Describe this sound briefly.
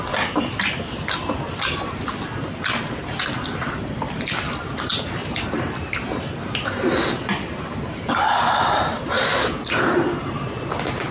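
Close-miked eating sounds.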